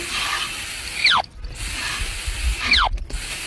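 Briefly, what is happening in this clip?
Water blasting out of a Jeep's exhaust pipe with the engine running.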